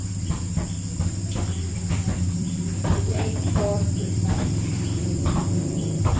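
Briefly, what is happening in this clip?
Crickets chirring steadily over a low steady hum, with short knocks and clatter of things being set down.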